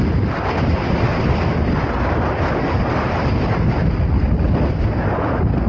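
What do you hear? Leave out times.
Strong wind buffeting the phone's microphone: a loud, steady rumble.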